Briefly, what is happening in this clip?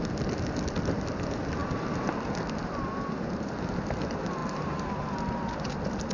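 Acton Blink Lite V2 electric skateboard rolling over rough asphalt: a steady gritty rumble of the polyurethane wheels on the road.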